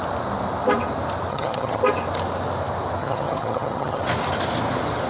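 Chrysler Pacifica minivan's horn giving two short chirps about a second apart, the second louder: the confirmation chirps of a key-fob command.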